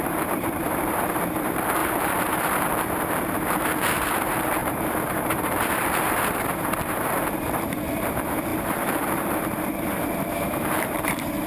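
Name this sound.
vehicle engine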